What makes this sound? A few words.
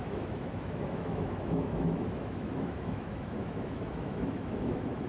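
thunder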